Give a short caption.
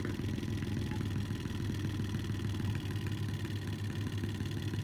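Miniature M12/ET5 four-stroke model gas engine running steadily, its exhaust popping in a rapid, even beat.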